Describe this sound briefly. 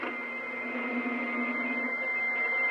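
Stryker CB radio receiving a skip channel: steady static hiss from the speaker.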